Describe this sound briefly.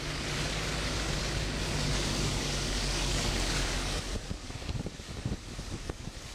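Wind buffeting the microphone from an open car window over the low, steady rumble of the car driving on a wet road.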